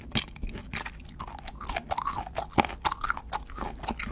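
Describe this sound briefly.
Close-miked ASMR biting and chewing of a large octopus tentacle.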